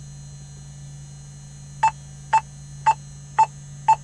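Main electric pitch trim of a King Air B100 running nose up: a steady low motor hum. About two seconds in, the trim's warning beeper joins with five short high beeps, about half a second apart.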